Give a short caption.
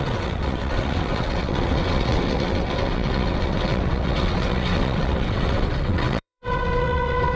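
Steady rumble of a vehicle driving over a rough dirt road, tyres on loose stones and ruts.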